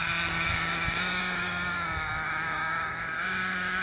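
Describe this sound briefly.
Small nitro (glow-fuel) engine of a 1/10 Thunder Tiger Tomahawk RC on-road car running with a high, buzzy whine.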